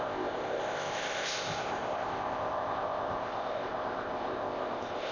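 2011 New Flyer Xcelsior XD40 bus with its Cummins ISL9 diesel engine running steadily under way. Two brief hisses come through, one about one and a half seconds in and one near the end.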